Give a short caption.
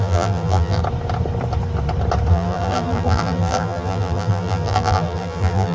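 Scattered clicks and taps of hands working wiring and small fittings inside a jet ski's hull, over a steady hum.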